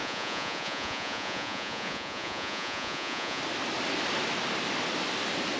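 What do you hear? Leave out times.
Sea water rushing and breaking along the hull of a sailing catamaran.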